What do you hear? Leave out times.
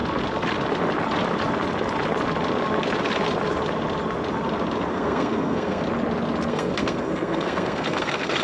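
E-bike rolling along a rough dirt trail, its tyres crunching over stones and twigs with scattered clicks and crackles.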